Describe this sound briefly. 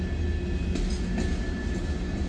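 Freight train tank cars and boxcars rolling past close by: a loud, steady rumble of steel wheels on rail with clicking over the joints.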